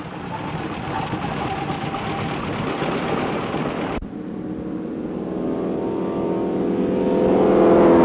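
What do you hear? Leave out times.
Propeller aircraft radial engines running on the ground. First a de Havilland Otter's engine runs as it rolls on the runway.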